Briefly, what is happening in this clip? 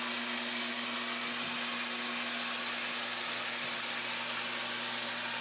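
A half-horsepower electric water pump running steadily with a hum, under water rushing through the hydrogen bubbler's outlet.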